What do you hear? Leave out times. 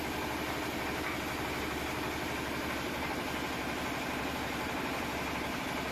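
Water-cooled 12 HP single-cylinder stationary diesel engine running steadily under load, driving a No. 8 rice huller through a flat belt, with the huller husking paddy.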